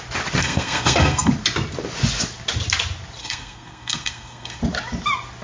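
Scuffling thumps and a run of sharp clicks and taps, like a large dog's claws on a hard floor, as a Doberman walks in beside the cat. The loudest thump comes about half a second in, and two brief high squeaks come about four and a half seconds in.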